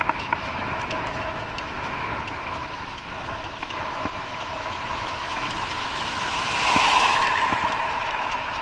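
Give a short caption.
Steady running noise of a moving vehicle with a constant whine.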